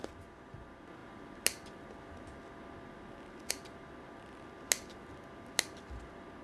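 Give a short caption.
Small scissors snipping through a soft foam squishy toy to cut off its tail.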